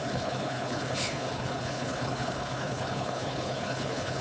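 A steady low mechanical hum with a fainter higher tone over it, and one faint tick about one and a half seconds in.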